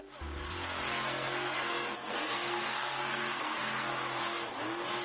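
Monster truck engine revving up and down over and over while the truck spins out on dirt, the engine pitch rising and falling about once a second over a steady hiss.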